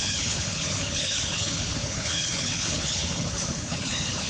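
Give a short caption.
Short high-pitched chirps and squeaks from small animals or birds, repeated irregularly, over a steady low rumble.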